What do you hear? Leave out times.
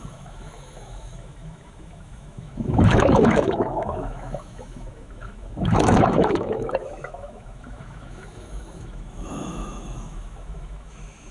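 Scuba diver breathing underwater through an open-circuit regulator.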